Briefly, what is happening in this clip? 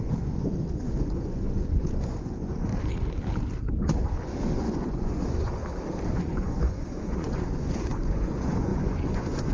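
Wind buffeting the microphone of a pole-held camera moving with a skater, mixed with the rumble of 110 mm inline skate wheels rolling over asphalt; a loud, steady noise throughout.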